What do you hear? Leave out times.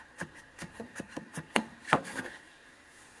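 Irregular light clicks and knocks of parts and a board being handled against the machine.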